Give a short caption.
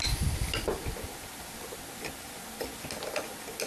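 Scattered small clicks and taps of a hex screwdriver and nut wrench working the bolts of a quadcopter's landing-gear mount.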